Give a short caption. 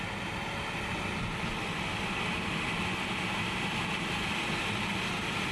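Newly replaced cabin blower motor of a 2007 Mercedes-Benz S550 (W221) running steadily on a high fan setting: a steady rush of air with a low hum. The new blower motor and resistor have the fan working again.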